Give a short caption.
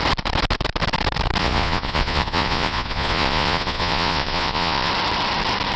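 Wind roar and buffeting on the microphone of a camera mounted on a motorcycle at speed, with the motorcycle engine's whine faintly coming through a few times.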